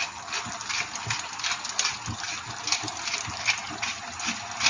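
Wooden pepper mill twisted by hand, its grinder grinding black peppercorns in a run of irregular crunchy clicks, a few a second.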